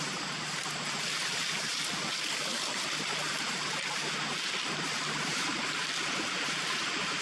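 Steady outdoor background hiss with faint, scattered ticks and light rustles, as a macaque picks through grass and leaf litter.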